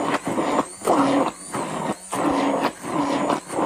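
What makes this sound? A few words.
dog scratching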